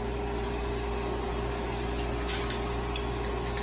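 A steady machine hum with one constant tone running under it, and a few faint clicks in the second half.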